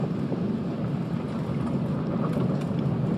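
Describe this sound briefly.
Car rolling slowly along a gravel track, heard from inside the cabin: a steady low rumble of tyres crunching over the stones, with a few sharp ticks of stones.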